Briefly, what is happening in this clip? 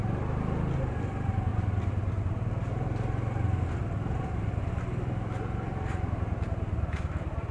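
Busy street ambience: a steady low rumble of motorbike and other vehicle traffic with scattered voices of passers-by, under a wavering steady hum.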